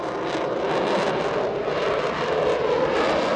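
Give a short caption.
F-35 Lightning II's single F135 turbofan at full power in afterburner during a takeoff roll and liftoff.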